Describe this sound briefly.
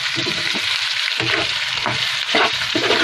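Chicken gizzards (sanghdana) and onions sizzling in oil in a nonstick frying pan as they are stirred with a spatula. The spatula scrapes against the pan a few times over the steady sizzle.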